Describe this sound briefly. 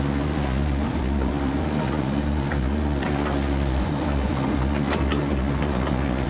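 Diesel engines of tracked amphibious excavators running steadily under working load, a constant low drone. Occasional short clicks and knocks from the digging gear.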